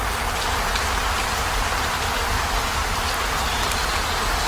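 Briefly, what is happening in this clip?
Steady rain falling.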